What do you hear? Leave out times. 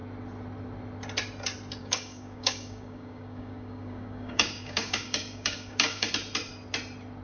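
Rotary switch knobs on an analogue oscilloscope being turned, clicking through their detents: single clicks and quick irregular runs of several, over a steady low hum.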